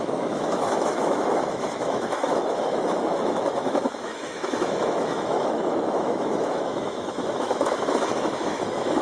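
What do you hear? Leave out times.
Summer toboggan sled running down a metal trough track: a steady rolling noise that swells and dips with the ride's speed and curves.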